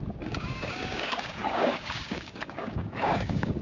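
DeWalt cordless drill driving an ice auger, boring a hole through thick lake ice. The motor runs steadily under load with the grinding of the blade cutting the ice, easing off briefly about two and a half seconds in.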